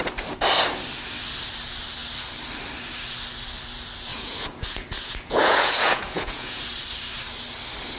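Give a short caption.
Gravity-feed airbrush spraying paint.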